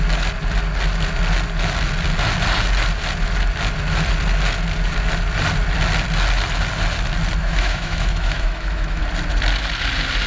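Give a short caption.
Race car engine running under load, heard onboard with heavy wind and rumble on the microphone.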